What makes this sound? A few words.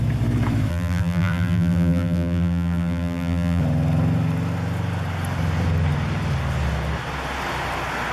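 car engine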